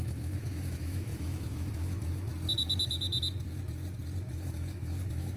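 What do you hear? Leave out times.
An engine running steadily with a low, even rumble.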